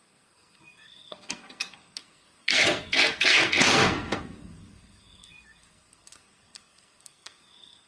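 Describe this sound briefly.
A door banging and rattling in three bursts, a few sharp knocks each, as if it is being opened, shut and shaken.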